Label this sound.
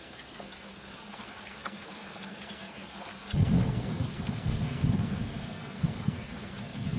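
thunderstorm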